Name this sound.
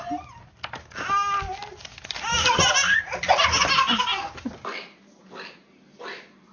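baby laughter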